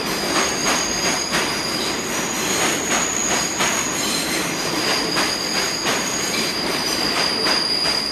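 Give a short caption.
New York City Subway R142/R142A train running into the station on curved track.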